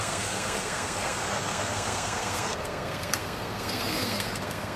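A steady engine idling, with a high hiss that drops away suddenly about three seconds in. There are faint voices in the background.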